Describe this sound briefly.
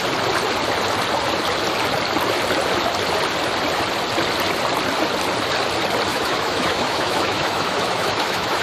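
Small creek rushing and babbling steadily, an even, unbroken splash of flowing water.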